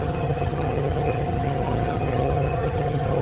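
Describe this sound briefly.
Airport people-mover train riding its elevated guideway: a steady whine over a low rumble.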